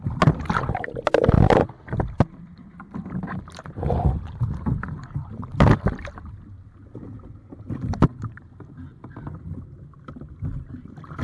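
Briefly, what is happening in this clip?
Camera handling noise: fingers and fabric rubbing and knocking right on the small camera's microphone in loud, irregular rustles and thumps.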